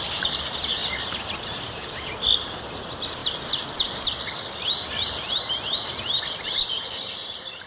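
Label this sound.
dog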